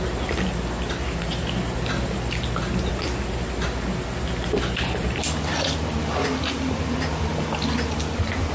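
Close-up eating sounds: a plastic spoon clicking in a small plastic cup and mouth sounds while eating creamy mushroom soup, with the cup sipped from near the end. A steady low hum runs underneath.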